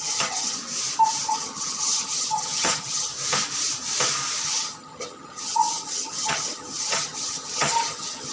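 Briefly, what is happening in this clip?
Cloth rubbing chalk off a chalkboard in many quick back-and-forth strokes.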